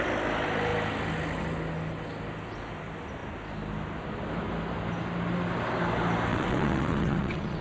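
Street traffic: car engines running and passing close by, the noise swelling near the start and again about five and a half seconds in.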